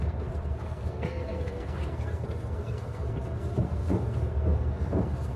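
Passenger train running on the rails, heard from inside the carriage: a steady low rumble, with a few sharp knocks from about three and a half seconds in.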